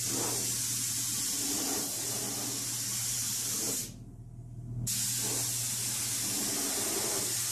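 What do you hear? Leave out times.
Gravity-feed compressed-air paint spray gun hissing as it sprays paint onto tractor sheet metal.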